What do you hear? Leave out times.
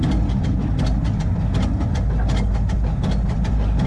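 Coal-fired Crown 4-4-0 24-inch-gauge steam locomotive running along the track, heard from its cab: a steady low rumble with rapid clicking throughout.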